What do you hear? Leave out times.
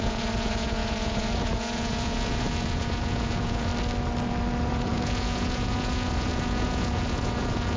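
Quadcopter drone's motors and propellers buzzing steadily, picked up by the GoPro mounted on it, with wind rushing over the microphone.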